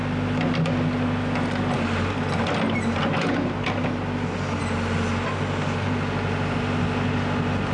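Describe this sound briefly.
An engine running steadily at idle at a street construction site.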